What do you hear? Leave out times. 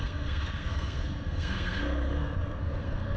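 Off-road dirt bike engine running and revving up and down under load.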